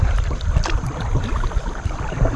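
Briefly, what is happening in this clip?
Paddling a small boat on a creek: paddle strokes splashing in the water, with wind rumbling on the microphone and scattered light clicks and knocks.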